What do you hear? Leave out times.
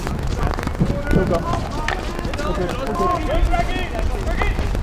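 Field hockey players calling and shouting to each other across an outdoor pitch, in short scattered calls. A few sharp knocks of stick on ball.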